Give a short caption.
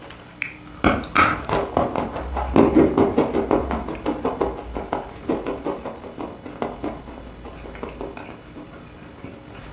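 Close-miked biting and chewing of a chunk of dry chalk.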